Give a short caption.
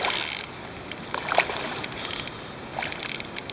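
A hooked carp splashing and swirling at the water's surface in several short, irregular bursts while it is played on a fly rod, with scattered small clicks between.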